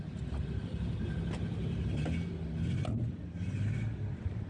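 Rover 3500 S's 3.5-litre V8 idling steadily, with a few knocks and taps over it, the loudest about three seconds in.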